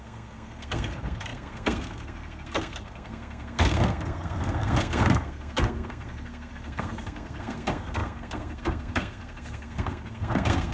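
McNeilus automated side-loader recycling truck's arm handling a wheeled recycling cart: repeated clanks and bangs of the cart and its contents over the truck's running engine, loudest about three and a half seconds in.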